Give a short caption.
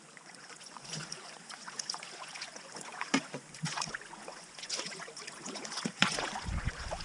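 Double-bladed kayak paddle stroking through creek water: irregular splashes and drips as the blades dip in and lift out, alternating sides.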